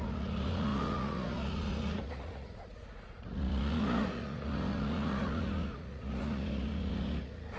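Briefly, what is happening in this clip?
Suzuki V-Strom motorcycle's twin-cylinder engine revving up and down in repeated short bursts as the throttle is opened and closed.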